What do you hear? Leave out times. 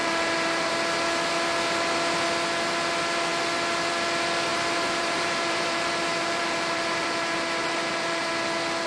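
Electric motor and propeller of an FX-61 flying wing RC plane running steadily in flight, heard from the onboard camera with a rush of air noise underneath. The pitch sags slightly.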